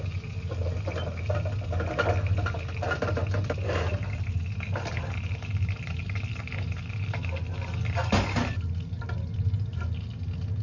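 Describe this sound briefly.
Dark sauce boiling hard in a small metal saucepan on a gas hob: dense bubbling over a steady low hum.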